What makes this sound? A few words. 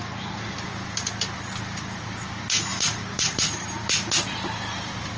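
ratchet wrench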